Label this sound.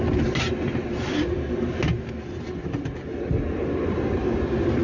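machine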